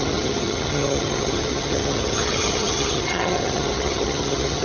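CNC woodworking router centre running with a steady machine hum. About halfway through comes a short hiss of compressed air, followed by a brief loud clunk.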